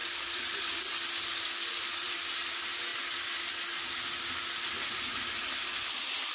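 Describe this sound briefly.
Sliced hot dogs and bologna sizzling steadily in a frying pan as they are stirred with a wooden spoon.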